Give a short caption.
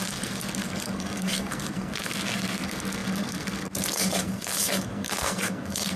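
Fingers pressing and stretching a foam-bead slime (floam with small polystyrene balls), giving a dense, continuous crackling and popping over a steady low hum.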